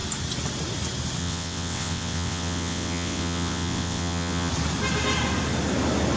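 Steady road-traffic noise, growing louder near the end, with a short high tone about four and a half seconds in.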